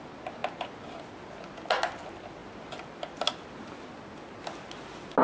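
Light plastic clicks and taps from a power cord and its plug being handled, then a louder knock near the end as the plug is set down on the table.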